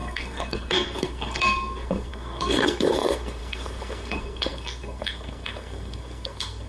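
White porcelain soup spoon clinking and scraping in a small ceramic bowl, a few light knocks with the busiest stretch about two and a half seconds in.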